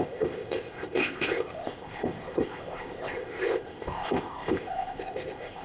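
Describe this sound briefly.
Wooden rolling pin knocking and clattering on a round wooden rolling board as a stuffed potato paratha is rolled out: irregular light knocks and clicks.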